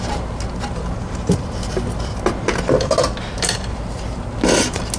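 Light clicks and knocks as an S-100 backplane circuit board is worked loose and lifted out of a computer chassis, with a quick cluster of several clicks about three seconds in.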